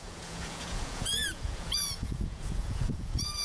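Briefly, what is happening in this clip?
A dog whining in high-pitched cries, eager for a toy to be thrown: two short falling whines.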